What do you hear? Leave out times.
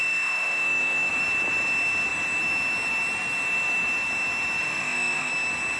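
A small electric motor runs steadily with a whine.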